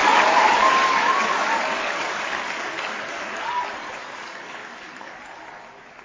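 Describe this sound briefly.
Audience applauding with a few cheers.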